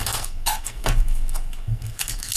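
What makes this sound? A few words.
foil card pack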